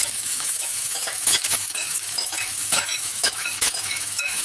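Onions and spices sizzling in oil in a stainless steel kadhai as boiled, crumbled potatoes are added and stirred in, with several sharp metal clinks and scrapes against the pan.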